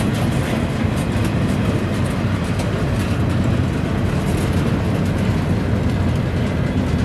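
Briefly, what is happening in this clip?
Freight train of empty intermodal well cars rolling past at a crossing: a steady rumble of steel wheels on rail.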